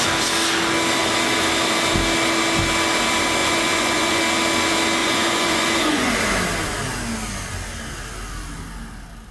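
Craftsman 5.75 HP wet/dry shop vac motor running at full speed with a steady whine, then switched off about five and a half seconds in and winding down, its pitch falling and fading as it slows.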